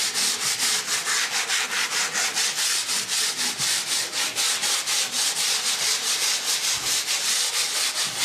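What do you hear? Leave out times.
Sandpaper rubbed by hand along the edge of a fibreglass (GRP) boat moulding in quick, even back-and-forth strokes, making a steady rhythmic rasp.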